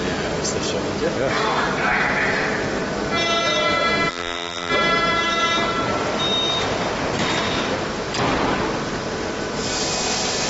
Soundscapes > Urban
Berlin - Metro Drive Away Cool
I recorded this while visiting Berlin in 2022 on a Zoom field recorder.
public-transport, fieldrecorder, germany, berlin, traveling